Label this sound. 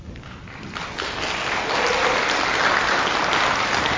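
audience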